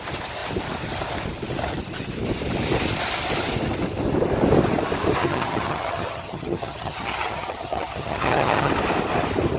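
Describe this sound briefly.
Wind buffeting the microphone while skiing downhill, with the hiss of skis sliding over packed snow; the noise swells and eases unevenly.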